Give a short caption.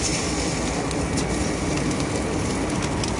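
Mesquite charcoal and whisky wood chips burning hard in a chimney starter, with a ribeye seared over the flames.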